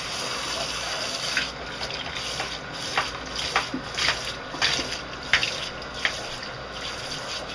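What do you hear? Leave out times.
Handheld shower spray running steadily into a wet Old English Sheepdog's long coat while a hand rubs through the hair, rinsing out the conditioner.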